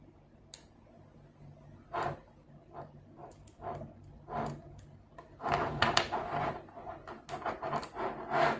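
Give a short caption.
5mm neodymium magnetic balls clicking and snapping together as they are handled.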